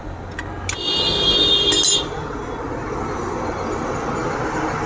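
Metal clinks of a hand tool working the bolts of a motorcycle engine's oil pump during its removal, with a sharp, loud clink about two seconds in, over steady background noise.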